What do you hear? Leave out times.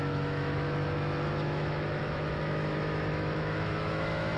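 Mercedes-AMG GT4 race car's twin-turbo V8 heard from inside the cabin at racing speed.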